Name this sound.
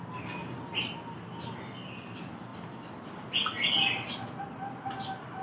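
birds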